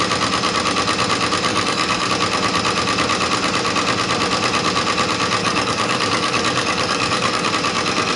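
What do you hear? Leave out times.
Multi-needle embroidery machine stitching gold thread lettering into a terry towel, a fast, even, mechanical stitching rhythm.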